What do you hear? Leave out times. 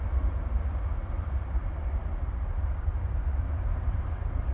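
Steady rumbling airport noise from taxiing jet airliners and ground vehicles passing close by, with a strong low rumble throughout.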